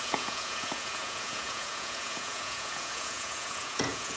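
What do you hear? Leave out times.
Ginger, garlic and chilli frying in oil and a little water in a steel pot: a steady, even sizzle as tomato paste is scraped in from a bowl and stirred with a wooden spoon, with a few light knocks of the spoon against the bowl and pot.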